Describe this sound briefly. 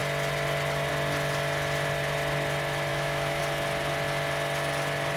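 StarQ W3 1800-watt electric pressure washer running steadily as it blasts a wall, a steady machine hum with the hiss of the high-pressure water jet.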